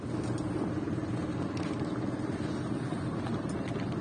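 Steady rumble and road noise of a sidecar rolling along a concrete street, heard through a phone carried in a sling bag.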